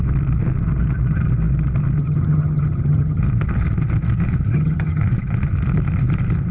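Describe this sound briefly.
Bobsled running down the ice track at speed, heard from inside the sled: its steel runners make a loud, steady low rumble with rattling of the sled body.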